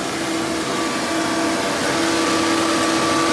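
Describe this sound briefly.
Solo backpack mist blower's small two-stroke engine running at high speed, blowing insecticide fog from its wand: a steady engine drone that jumps abruptly in pitch and level a few times.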